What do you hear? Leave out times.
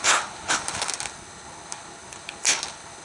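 Plastic K'nex rods and connectors handled and snapped together: scattered small clicks and rattles.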